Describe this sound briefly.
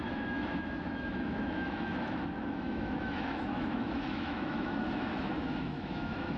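Boeing 747 freighter's four jet engines on landing approach: a loud, steady roar with a high whine that slowly falls in pitch as the jet comes overhead.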